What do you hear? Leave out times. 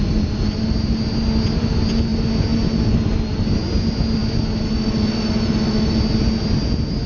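DJI FPV drone's motors and propellers running at speed: a steady high whine over a dense rushing drone noise.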